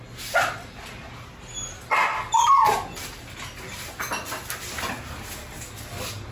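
A dog barking: one short bark near the start, then three quick, louder barks a little over one and a half seconds in.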